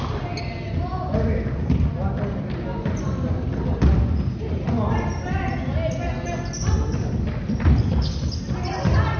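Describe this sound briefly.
Basketball bouncing on a wooden gym floor, sharp repeated impacts, with indistinct voices of players and onlookers echoing in a large sports hall.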